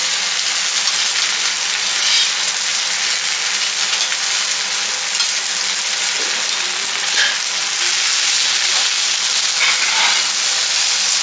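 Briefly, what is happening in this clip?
Wagyu beef and oil sizzling on a steel teppanyaki griddle.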